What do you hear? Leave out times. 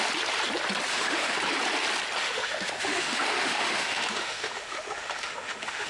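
Muddy ditch water being bailed out with a plastic bucket.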